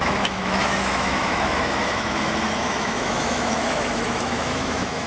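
MAN heavy truck's diesel engine and tyres, loud and steady, as it drives past close by pulling a loaded low-loader trailer.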